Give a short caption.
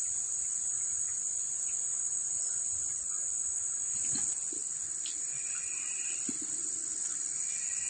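Forest insects keeping up a steady, high-pitched drone.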